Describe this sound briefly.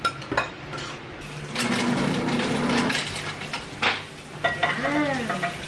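Cookware clinking and scraping: a metal spoon against pans and a glass bowl, with stretches of sizzling from a frying pan on the stove.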